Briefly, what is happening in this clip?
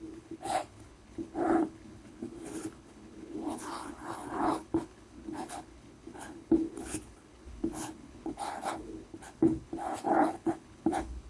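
Felt-tip marker writing on a paper card: a run of faint, short strokes, one after another.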